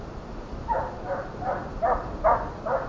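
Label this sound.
dog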